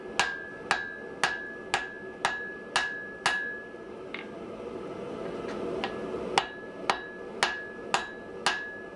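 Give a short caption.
Hand hammer striking red-hot wrought iron on an anvil, each blow with a ringing note from the anvil.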